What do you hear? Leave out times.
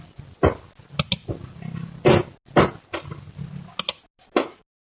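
Computer mouse buttons clicking: a string of sharp single clicks and quick double clicks, unevenly spaced, as folders and a file are opened.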